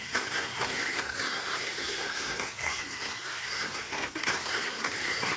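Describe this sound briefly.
Tamiya Mini 4WD cars running on a plastic two-lane track: a steady buzzing clatter with many small clicks and knocks as they run through the track sections.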